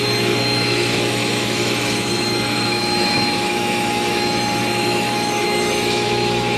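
Grizzly G0623X sliding table saw running with the shop dust collector, a steady hum and whine, while a pine board is crosscut on the sliding table.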